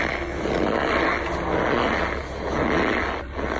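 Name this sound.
starch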